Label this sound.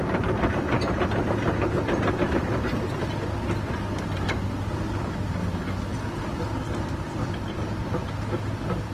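excavator engine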